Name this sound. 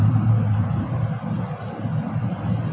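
vehicle engine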